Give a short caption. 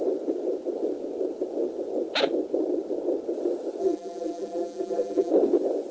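Fetal heartbeat at nearly 15 weeks, played through a handheld home fetal Doppler's speaker: a fast, steady whooshing pulse.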